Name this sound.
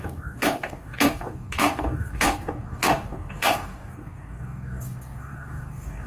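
pry bar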